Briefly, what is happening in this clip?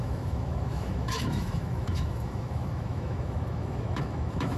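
Kitchen tongs clicking against the air fryer basket and the plate as cooked chicken breasts are lifted out and set down.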